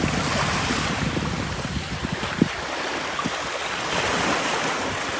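Sea waves washing onto the shore, with wind buffeting the microphone.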